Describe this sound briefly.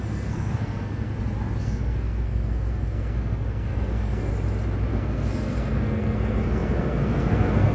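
High Speed Train pulling out: its Mk3 coaches roll past on the rails over a steady diesel drone.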